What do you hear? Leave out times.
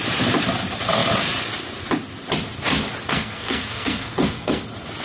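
Irregular sharp knocks and taps on a wooden hut roof frame as it is being thatched.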